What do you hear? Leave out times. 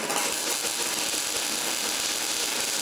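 MIG welding arc crackling steadily on steel door frame sections, in two runs.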